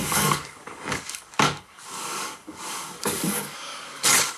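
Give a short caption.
Secondhand clothes being handled and shuffled: fabric rustling and brushing in several short swishes.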